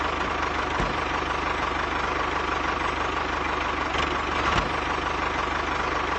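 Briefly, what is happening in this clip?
Tractor engine running steadily at idle, an even low rumble with a faint steady whine.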